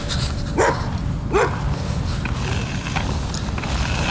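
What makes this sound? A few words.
dog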